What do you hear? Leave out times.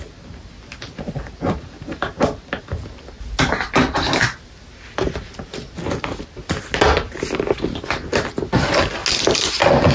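Items being packed into a small leather crossbody bag on a wooden desk.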